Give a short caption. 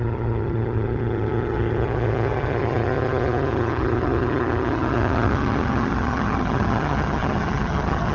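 Paramotor engine and propeller running in flight, heard from the pilot's seat.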